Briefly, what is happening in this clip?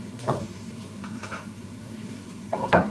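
Concrete paving slabs knocking and clacking against each other and the concrete floor as they are handled and set down, in irregular strikes and short clusters, over a steady low hum.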